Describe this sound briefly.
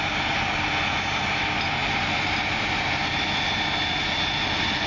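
A heavy engine running steadily at one unchanging speed, with a steady whine over it.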